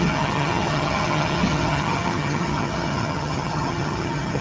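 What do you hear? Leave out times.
Truck engine idling steadily.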